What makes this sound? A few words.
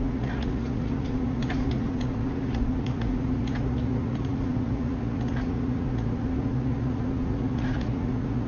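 computer mouse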